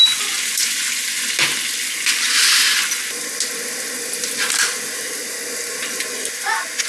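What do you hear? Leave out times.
Chicken blanching in a pot of water with whole peppercorns and bay leaves: a faint steady hiss of the heating water, with a dozen or so sharp clicks and taps scattered throughout.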